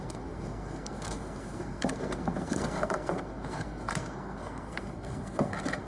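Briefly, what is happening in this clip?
Hands handling a small plastic tuning module and its cable in an engine bay: quiet, scattered clicks and rustles as it is positioned for mounting.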